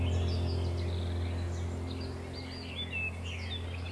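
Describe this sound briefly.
Small birds chirping and singing over a steady low hum.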